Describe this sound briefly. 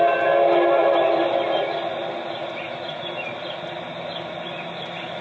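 Locomotive air horn on an approaching BNSF coal train sounding for a grade crossing.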